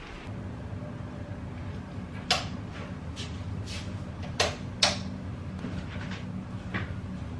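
Several sharp knocks and clicks of things being handled in a kitchen, the loudest three about two and a half, four and a half and five seconds in, over a steady low hum.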